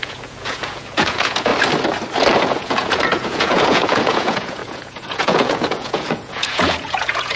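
Irregular thuds, knocks and rustling in uneven clusters, loudest about a third and halfway in.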